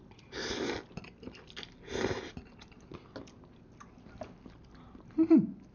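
Curry instant noodles being slurped twice, about a second and a half apart, amid wet chewing and small clicks of chopsticks and a wooden fork. Near the end comes a short hum that falls in pitch, the loudest sound of all.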